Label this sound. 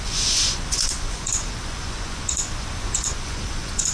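computer mouse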